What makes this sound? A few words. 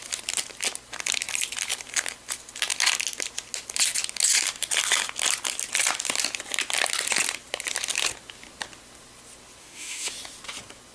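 card pack wrapper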